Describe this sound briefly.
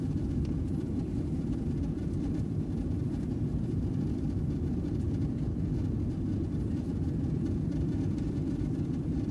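Steady low cabin rumble of an Airbus A380 in its climb after takeoff, engine and airflow noise as heard inside the cabin at a window seat. The aircraft's engines are Rolls-Royce Trent 900s.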